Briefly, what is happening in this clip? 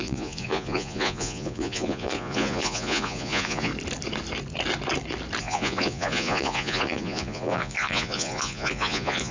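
Close-miked chewing and biting of a bacon cheeseburger: mouth sounds with many short, irregular clicks and snaps, with no talking.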